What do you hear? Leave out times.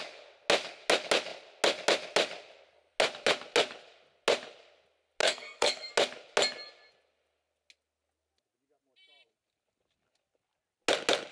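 Custom USPSA Open-division race pistol firing rapid strings of shots, several fast shots per string.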